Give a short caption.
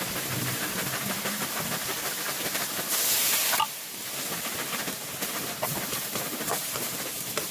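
Eggplant and corned beef frying in a steel wok on a gas burner: a steady sizzle with frequent clicks and scrapes of a spatula stirring against the metal pan.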